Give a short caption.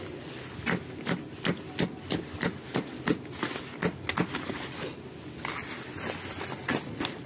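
Machete chopping green leaf stalks against a wooden board.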